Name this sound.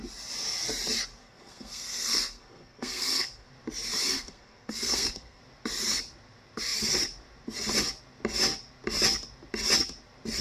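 card scraper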